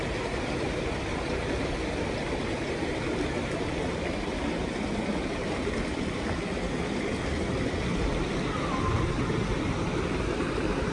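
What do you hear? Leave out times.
Koi pond waterfall: water spilling steadily over a small rock cascade into the pond.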